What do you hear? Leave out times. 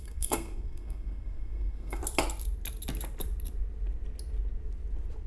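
Steel bar clamps being handled and set on a wooden box: scattered metallic clicks and clacks of the sliding jaws and bars.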